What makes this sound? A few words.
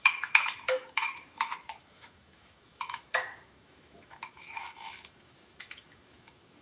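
spatula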